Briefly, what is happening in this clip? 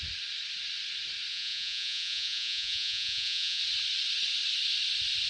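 Chorus of cicadas: a continuous high-pitched buzzing hiss that grows gradually louder.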